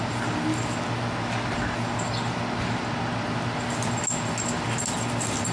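Steady low hum and hiss, with a run of sharp clicks and ticks starting about two-thirds of the way through; the first click is the loudest.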